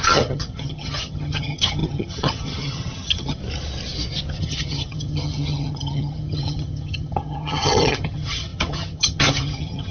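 A person eating instant noodles: slurping a noodle strand in at the start, chewing, then sipping broth from the bowl, with short slurps and mouth noises around two, seven and a half and nine seconds in.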